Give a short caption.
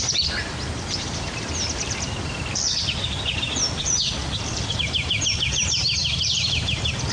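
Small birds calling: scattered short high notes.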